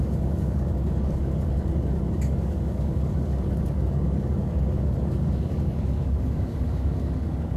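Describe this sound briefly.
Steady low rumble of a moving vehicle, holding even throughout.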